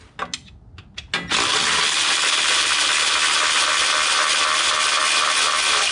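Power ratchet running for about five seconds, spinning out one of the long 8 mm bolts that hold the Ford 5R55S transmission filter. A few light clicks of the tool on the bolt come first.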